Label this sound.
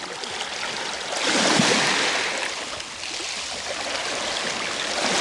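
sea waves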